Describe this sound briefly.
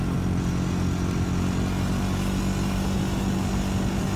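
ATV engine running at a steady riding speed, heard from on board the moving four-wheeler.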